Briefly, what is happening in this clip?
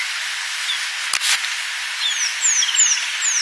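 Outdoor ambience: a steady hiss.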